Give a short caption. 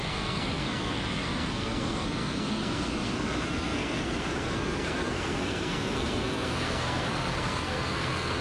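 Ultralight aircraft engine and propeller running steadily in flight, under a dense rush of wind over the microphone.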